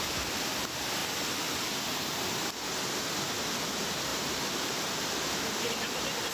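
Rushing water of a rocky river by a waterfall: a loud, steady, even rush.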